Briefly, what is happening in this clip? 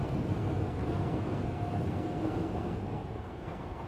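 Yokohama Blue Line 3000A subway car's Mitsubishi GTO-VVVF inverter motors whining under a heavy rumble of the wheels on the rails, heard from inside the car.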